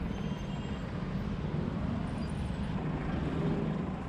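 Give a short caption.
Suzuki Access 125 scooter's single-cylinder engine running steadily at low speed, with road noise and the sound of the surrounding traffic, picked up by a camera mounted on the scooter.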